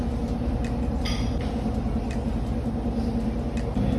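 Steady low rumble and hum of background noise, with a light click about a second in.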